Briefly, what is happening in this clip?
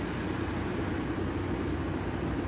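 A heavy diesel engine running steadily at an even pitch, with a low hum.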